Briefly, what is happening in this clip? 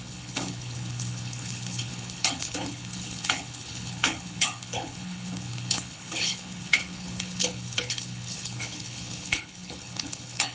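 Onions, dals, dried red chillies and curry leaves sizzling in hot oil in a black iron kadai.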